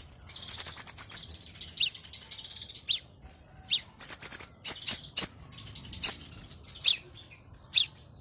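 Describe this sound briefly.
Small songbirds calling.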